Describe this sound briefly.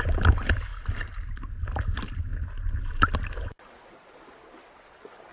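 Sea water bubbling and sloshing around a camera as it comes up from underwater to the surface, with a low rumble and scattered sharp splashes.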